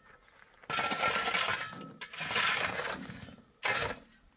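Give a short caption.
Long-handled shovel scraping and scooping stony soil in repeated strokes.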